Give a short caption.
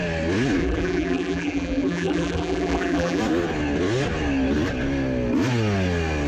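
Motocross dirt bike engine being ridden hard, its pitch climbing and dropping over and over with throttle, gear changes and throttle chops, heard from on board the bike.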